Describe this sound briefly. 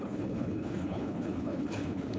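Electric street trams running on city street track: a steady rumble of steel wheels on rail.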